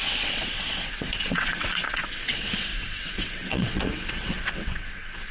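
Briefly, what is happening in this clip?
Rustling and handling noise: scattered clicks, scrapes and soft knocks over a steady hiss.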